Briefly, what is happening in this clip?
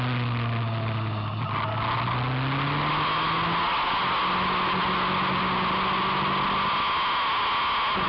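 On-board sound of a vehicle lapping a race circuit: a loud, steady rushing noise.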